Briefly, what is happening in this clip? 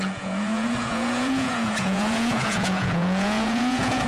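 First-generation Lexus IS saloon's engine revving hard as it spins donuts.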